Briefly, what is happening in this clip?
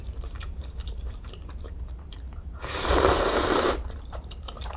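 Close-miked eating of ramen noodles in budae-jjigae stew: wet chewing and mouth sounds with many small clicks.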